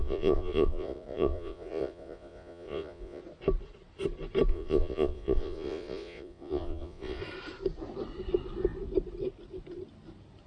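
A thin pumpkin-carving saw sawing through pumpkin rind and flesh: quick back-and-forth rasping strokes, several to the second, in spells with short pauses.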